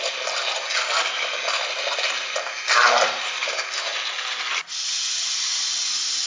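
Immersion hand blender running in a pot of soup, puréeing it with a steady whining buzz. About four and a half seconds in it cuts out for a moment, runs again with a brighter, harsher sound, then stops shortly before the end.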